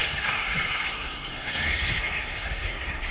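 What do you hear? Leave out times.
A STACYC electric balance bike's small electric motor whining as it drives the bike along, its pitch shifting with speed, over a low rumble of tyres rolling on pavement.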